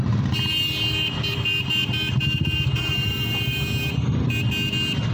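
Several motorcycle engines idling together with a low, steady pulse. From about half a second in, a high beeping tone sounds over them in short on-and-off runs, breaking off near the end and returning briefly.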